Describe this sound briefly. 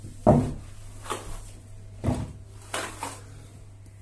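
Steel plastering trowel scraping and knocking against a hawk and fresh base-coat plaster on a wall: about seven short, uneven strokes.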